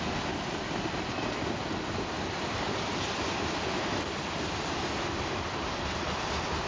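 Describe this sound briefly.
Union Pacific mixed freight cars rolling past, their wheels clicking over the rails.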